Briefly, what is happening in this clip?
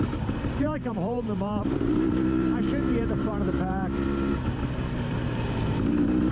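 Dual-sport motorcycle engine riding along, its pitch rising and falling as the throttle opens and closes and the gears change.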